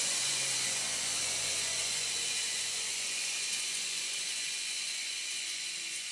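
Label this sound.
electric motor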